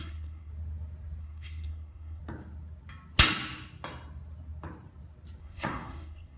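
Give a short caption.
Sharp, irregular knocks of something being struck by hand during food preparation: seven loud ones and several lighter taps, each with a short ringing tail, over a steady low hum.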